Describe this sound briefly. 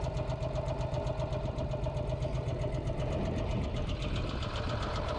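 Small fishing boat's engine running steadily at trolling speed.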